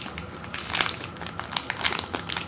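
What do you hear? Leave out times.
Foil-lined granola bar wrapper crinkling and crackling as it is torn open at one end and peeled apart by hand.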